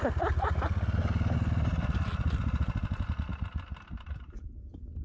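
A Rokon Trailbreaker's 7 hp Kohler engine running hard as the two-wheel-drive bike bogs down in deep snow. Over the last two seconds the engine slows and fades away.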